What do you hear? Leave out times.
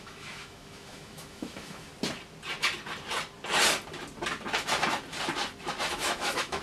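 Palette knife scraping through and spreading thick paint.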